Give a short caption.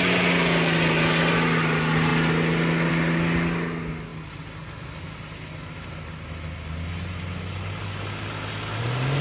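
An off-road 4x4's engine running and revving.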